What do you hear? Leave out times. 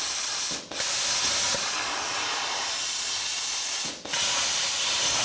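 Plasma cutter cutting sheet metal.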